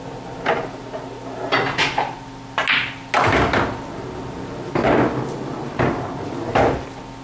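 Billiard balls clacking on a pool table, with a cue strike and a string of hard knocks and heavier thuds as balls hit the cushions and a ball drops into a pocket.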